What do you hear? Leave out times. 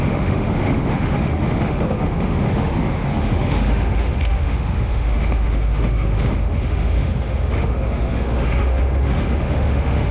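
Steady, loud wind noise buffeting the microphone over the running of a moving vehicle.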